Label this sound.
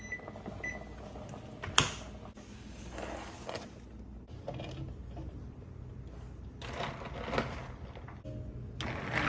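oven timer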